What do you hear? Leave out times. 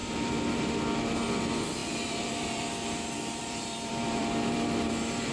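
Spindle of a CF-DZ1625ATC1 CNC wood router cutting a circular ring from a wooden panel: a steady whine over the noise of the bit in the wood, swelling now and then as the cutter moves along the cut.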